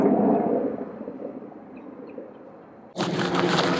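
Helicopter hovering overhead: a steady rotor and engine drone that fades away over the first couple of seconds to near silence. About three seconds in, louder, closer noise starts abruptly.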